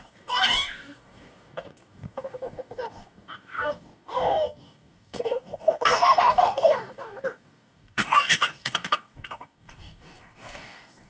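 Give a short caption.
A toddler babbling and laughing in short high-pitched bursts, with brief pauses between them.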